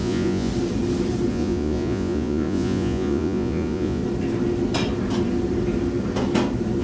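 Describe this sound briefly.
A gas wok range and its exhaust hood running with a steady hum.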